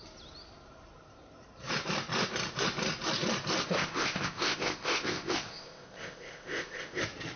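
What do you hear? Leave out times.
An axe striking wood.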